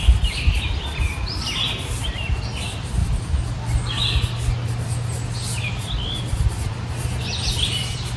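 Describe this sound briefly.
Wild songbirds chirping, many short calls one after another, over a steady low background rumble.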